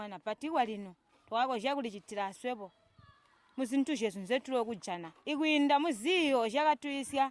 Chinonge, Binga, Zimbabwe - Chinonge Women's Forum presents...
...this is how it sounds when the women of Zubo's Chinonge Women’s Forum meet, present their project work to each other and discuss their activities in the community…
Zubo Trust is a women’s organization bringing women together for self-empowerment.